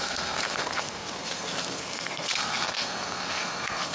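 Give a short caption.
Dogs' paws scuffing and scrabbling on a straw beach mat and loose gravel as a Shetland sheepdog puppy and an adult Sheltie play-fight, in irregular clicks and rustles.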